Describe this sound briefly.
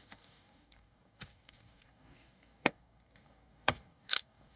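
Hammer blows on a short upright log of firewood.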